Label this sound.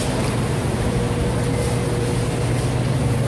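vehicle engine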